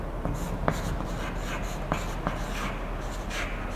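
Chalk writing on a blackboard: a run of short scratching strokes, with sharp ticks where the chalk strikes the board.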